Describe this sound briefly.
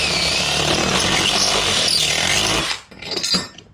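Ryobi cordless drill driver boring bolt holes through a dinghy's transom, through the holes of a stainless steel bracket.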